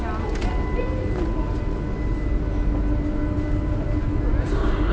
Berlin Alexanderplatz Station walk in pandemic times. Only few people around at a Wednesday around midnight.
(Sony PCMD50, DPA 4060)
Berlin, Germany, April 2021